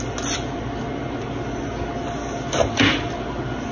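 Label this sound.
water tap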